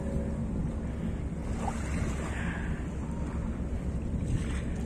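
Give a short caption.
Wind buffeting the microphone over choppy open water, a steady low rumble with the wash of small waves.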